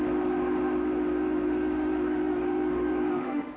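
Mill steam whistle blowing one long, steady blast that cuts off shortly before the end: the whistle calling the workers back to the reopened mill.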